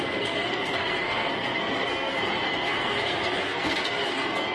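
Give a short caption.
Mitsubishi Crystal Mover automated people mover running on its rubber tyres, heard from inside the car.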